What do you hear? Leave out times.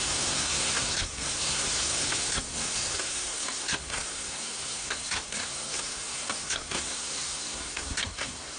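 Nelson SR150 big gun irrigation sprinkler with a 1.30-inch nozzle running under high pressure: the steady hiss of the water jet.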